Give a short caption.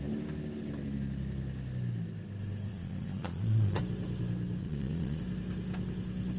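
Infiniti G35's V6 idling as the car creeps back and forth and stops on the brakes, with the engine note shifting under load. Several sharp metallic clicks come from the front suspension as the brakes bite: the sign of worn compression arm bushings.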